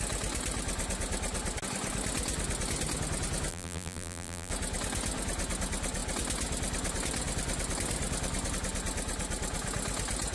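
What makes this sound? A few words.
tractor engine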